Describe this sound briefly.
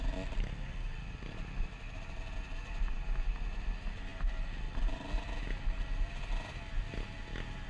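Dirt bike engine running as it rides up a rocky trail, with heavy wind rumble on the helmet camera's microphone and occasional knocks.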